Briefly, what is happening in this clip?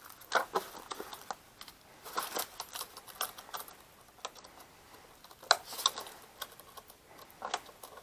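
Handling noise from a compression gauge and its metal adapters being put away in a hard plastic carrying case: irregular clicks, knocks and rattles of metal fittings against plastic, spread over the whole stretch with several sharper knocks.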